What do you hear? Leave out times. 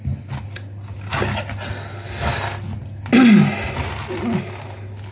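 A metal spoon scrapes the seeds and stringy fibres out of a halved raw pumpkin, giving irregular soft scrapes and rubs.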